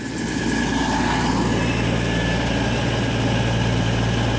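CrossCountry Class 221 Super Voyager diesel-electric train arriving slowly past the platform, its underfloor diesel engines running with a steady low hum. The sound builds over the first second, then holds steady.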